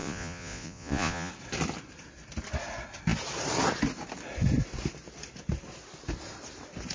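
Footsteps on a snowy, rocky trail: irregular soft thuds, with a longer crunch of snow about three and a half seconds in.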